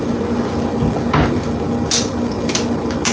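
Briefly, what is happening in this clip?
Kitchen cupboard and a tin can being put away.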